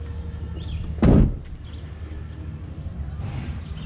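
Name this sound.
car door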